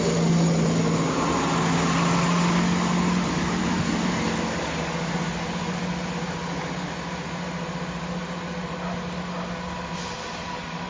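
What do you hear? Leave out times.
Class 170 Turbostar diesel multiple unit pulling away, its underfloor diesel engines running under power.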